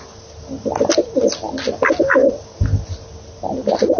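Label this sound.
pigeon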